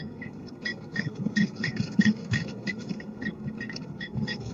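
Car turn-signal indicator ticking steadily, about three clicks a second, over the faint low rumble of the car moving.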